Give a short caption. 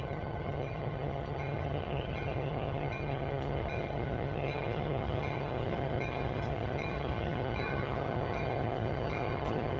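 Diesel-hauled train running, the low engine drone growing steadily louder, with regular clicking of wheels over rail joints and a high steady wheel squeal.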